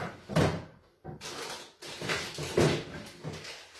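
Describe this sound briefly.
Someone rummaging in a kitchen cupboard: a string of irregular knocks and bumps of doors and handled objects.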